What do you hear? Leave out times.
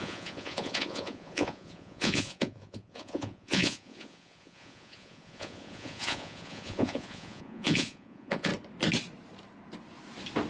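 Wood paneling being worked and fitted by hand: irregular sharp knocks and clicks, some in quick clusters, with rubbing and handling noise between them.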